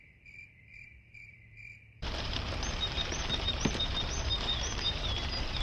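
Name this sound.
cricket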